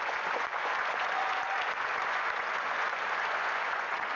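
Large audience applauding, many hands clapping at a steady level.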